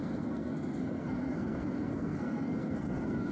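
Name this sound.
furnace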